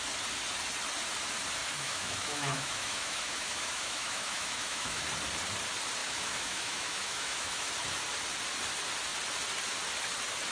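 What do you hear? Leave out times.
Small waterfall splashing down a stacked-rock wall, a steady rushing hiss of falling water. Three brief knocks stand out.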